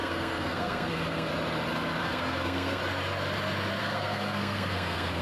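Volvo fire engine's diesel engine running with a steady low note as the appliance pulls away and drives close past.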